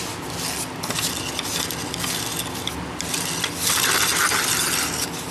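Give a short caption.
Stihl FS90R string trimmer's bump-feed head being unscrewed by hand from its threaded arbor: a steady rubbing, scraping noise as it turns.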